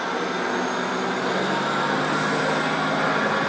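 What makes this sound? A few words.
freight train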